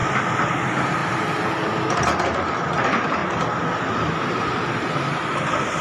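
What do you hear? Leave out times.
Kobelco SK350 crawler excavator working.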